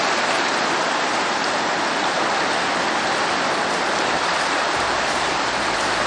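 River rapids rushing: a steady, dense roar of whitewater. A deeper rumble joins about four and a half seconds in, and the sound dips briefly near the end.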